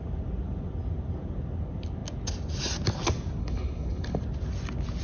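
Translucent plastic film cards being handled: they slide out of a cardboard holder and are laid down, with rustles and sharp little clicks. It starts after a couple of seconds of faint low hum, and the two loudest clicks come about two and a half seconds in.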